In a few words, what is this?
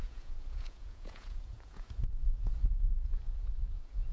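footsteps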